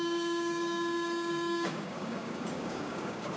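Paris Metro Line 1 train's door-closing warning: a loud, steady single-pitched buzzing tone that cuts off sharply about one and a half seconds in, followed by a rushing noise as the doors slide shut.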